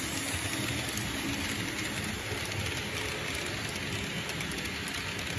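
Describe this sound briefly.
H0-scale model freight train running past on the layout's track, a steady rolling noise of wheels on rails that grows louder as the locomotive and wagons come close.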